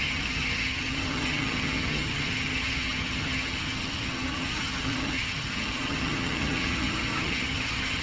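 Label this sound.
ATV engine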